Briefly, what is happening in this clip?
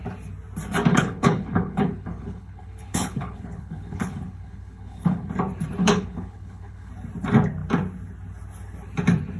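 Wrench tightening nuts and bolts on a sheet-metal bucket: irregular metal clinks and knocks in small clusters.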